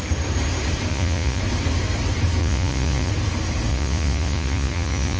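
City bus engine running at low revs, heard inside the cabin as a steady low rumble while the bus idles and creeps in a traffic jam.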